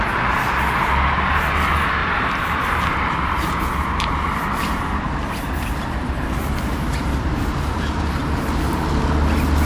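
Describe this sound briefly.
Cars passing on a road one after another, each a swell of tyre and engine noise that rises and fades.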